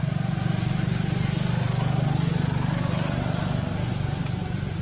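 A motor engine running steadily with a rapid low pulse, swelling a little about two seconds in and then easing off.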